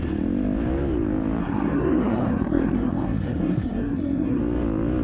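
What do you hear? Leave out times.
KTM 250 SX-F four-stroke single-cylinder motocross engine under hard riding, its pitch rising and falling continuously with throttle and gear changes.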